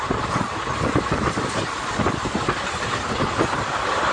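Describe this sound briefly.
Express passenger train running at speed, heard from an open coach door: a steady rumble of wheels on rails with quick irregular clatter over joints and rushing air.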